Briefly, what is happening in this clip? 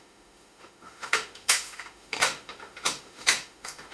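Akai GXC-39D cassette deck operated by hand: a series of about a dozen sharp mechanical clicks and clunks from its piano-key transport buttons and cassette compartment as a tape is handled and loaded.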